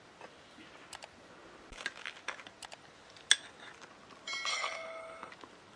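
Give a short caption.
Scattered clinks and clicks of tableware: a plastic spoon against a glass bowl of ketchup and dishes on the table, a few sharp ones standing out.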